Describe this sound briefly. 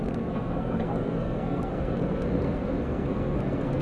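Steady road noise inside a moving car: tyre and engine rumble while driving at road speed.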